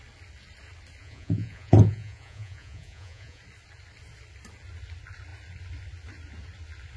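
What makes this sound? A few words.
knock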